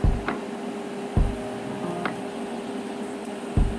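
Welding arc running with a steady hum and hiss, broken by three dull low thumps.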